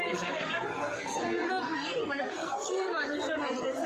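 Crowd chatter: many people talking at once in a large, busy indoor hall.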